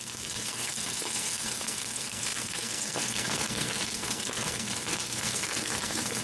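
Soy-based veggie chicken strips sizzling in hot oil in a skillet: a steady hiss with many small crackling pops.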